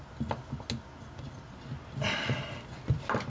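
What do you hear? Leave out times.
Scattered light clicks, taps and scraping from a metal fire-extinguisher mounting bracket being handled against a wall while its screw holes are marked in pencil.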